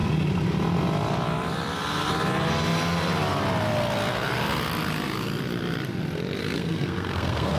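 Several small 110 cc four-stroke pit bike engines pulling away together from a start, their overlapping pitches rising and falling as they rev under hard acceleration.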